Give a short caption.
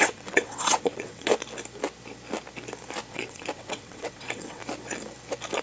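Biting and chewing a toasted bread sandwich filled with mozzarella, picked up by a clip-on microphone at the mouth: crunches of the toasted crust over a run of small crackles.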